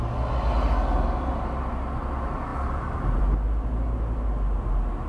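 Steady low rumble of a car's engine and road noise, picked up inside the cabin by the dash cam's microphone as the car moves slowly in traffic.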